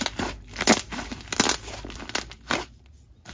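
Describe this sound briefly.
Hands squishing and stretching a thick, fluffy clay slime, which crackles and pops in irregular clusters with a few short pauses as air pockets in it burst.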